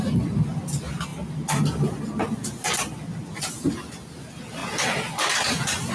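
Scattered sharp clicks and knocks in a small room over a low steady hum, the loudest cluster about five seconds in.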